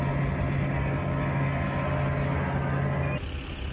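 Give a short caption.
Campervan engine and road noise while driving, a steady drone.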